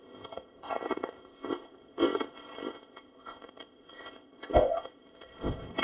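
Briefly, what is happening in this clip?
Close-miked eating: bites and chewing with scattered clicks and handling noises.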